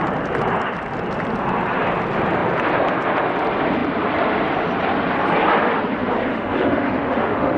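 Several BAE Hawk T1 jets flying past in formation: a steady, loud rush of jet-engine noise that cuts off abruptly at the end.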